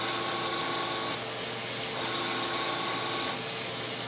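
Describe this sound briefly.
Airbrush spraying paint on compressed air.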